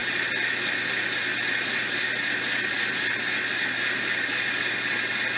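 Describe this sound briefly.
Small electric lift motor of a CoasterDynamix model roller coaster running steadily with a constant whine as the chain hauls the train up the lift hill, with a fast, continuous clicking from the chain mechanism.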